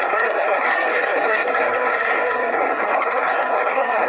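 President HR2510 radio's speaker giving out steady, loud static with several faint steady whistling tones running through it, with no voice on the channel. The sound is thin and tinny, as from a small speaker.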